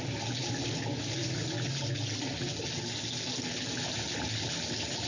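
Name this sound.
bathtub faucet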